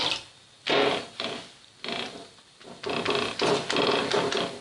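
A wet cloth rubbed and dabbed across the top of a jowar roti on an iron griddle, spreading water over the roti as its first side cooks. Separate rubbing strokes at first, then a quicker run of strokes from about three seconds in.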